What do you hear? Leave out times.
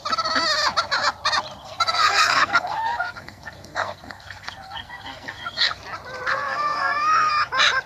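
A flock of free-range chickens clucking and calling, overlapping calls throughout.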